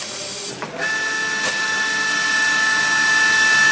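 Automatic two-head pouch filling machine running: a steady high whine with hiss starts about a second in and cuts off suddenly at the end.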